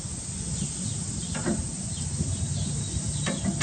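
Shrimp sizzling on a gas grill, a steady hiss, with a couple of short clicks from metal tongs against the shrimp and grate, about one and a half seconds in and again near the end.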